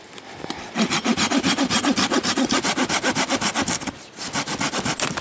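Small folding hand saw cutting through a dead, sound (not rotten) branch with quick back-and-forth strokes, starting about half a second in. After a short pause come a few more strokes and a sharp crack near the end as the sawn piece comes free.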